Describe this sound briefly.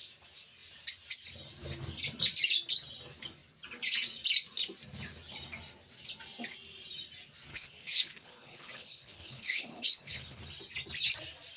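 Lovebirds in a straw-lined nest pot giving many short, sharp, high-pitched chirps and squeaks in quick irregular bursts.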